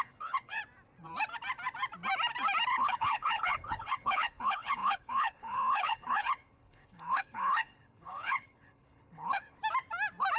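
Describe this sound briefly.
Specklebelly goose calling.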